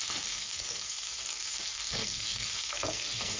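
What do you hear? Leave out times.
Cauliflower steak and chopped garlic sizzling steadily in hot olive oil in a frying pan. A wooden spatula taps and scrapes against the pan now and then.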